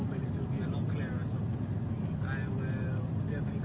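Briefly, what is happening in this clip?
Steady airliner cabin noise: the low rumble of the engines and airflow, heard from a window seat inside the cabin.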